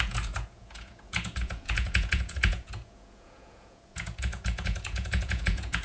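Computer keyboard typing in three quick runs of keystrokes, with short pauses between them.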